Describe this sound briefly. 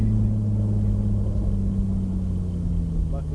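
Toyota Supra A90's turbocharged 3.0-litre straight-six heard from inside the cabin on a track lap. Its pitch climbs and falls as the driver accelerates and brakes.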